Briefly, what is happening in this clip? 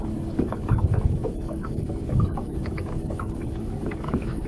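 Small ticks and clicks of fingers handling a jig and a plastic bait jar. Under them is a faint steady hum and the low sound of water lapping against the boat.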